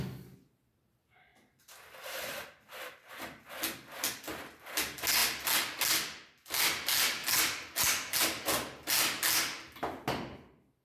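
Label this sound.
scraping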